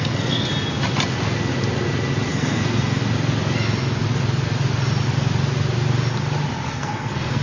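Steady low hum of a running motor, like an idling engine, under general outdoor background noise, with a few faint clicks.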